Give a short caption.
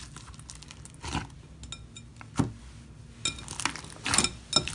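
Thick slime being pressed, poked and kneaded by hand in a glass bowl, giving irregular sticky pops, clicks and squelches.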